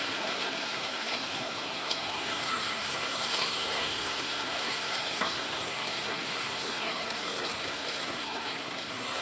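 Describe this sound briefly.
Vegetable fritter batter frying in hot oil in a saucepan.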